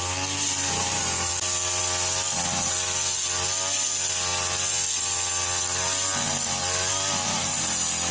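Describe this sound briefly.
Backpack brush cutter's small petrol engine running at high revs, its pitch wavering up and down as the cutting head bites into and clears tall grass.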